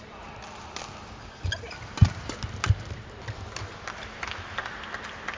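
Badminton rally: sharp racket-on-shuttlecock hits and players' footfalls on the court mat, with a heavier thump about two seconds in.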